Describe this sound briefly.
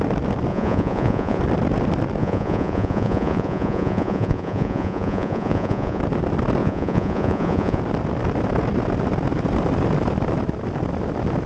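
Steady wind buffeting the microphone of a camera mounted on the outside of a moving car, over tyre and road noise on wet asphalt.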